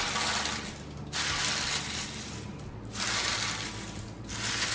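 Oven-dried spinach leaves, dried until they snap, crackling and crunching as hands crumble them on parchment paper on a baking tray. The crumbling comes in repeated handfuls of about a second each.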